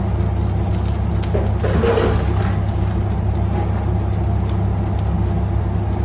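A metal spatula scrapes and scoops fried rice from a wok onto a serving plate, one brief scrape about one and a half seconds in, over a steady low kitchen hum.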